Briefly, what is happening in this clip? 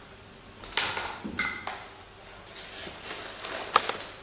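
Small boxed microneedle cartridges being handled and set down on a tabletop.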